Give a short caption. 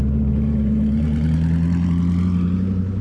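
Koenigsegg hypercars' twin-turbo V8 engines running at low speed as the cars roll past one after another.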